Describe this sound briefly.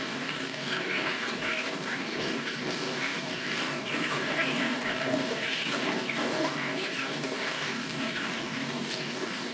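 Commercial flushometer toilet flushing nonstop, a steady rush and swirl of water into the bowl: the flush valve is not shutting off.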